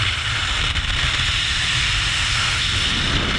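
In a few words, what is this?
wind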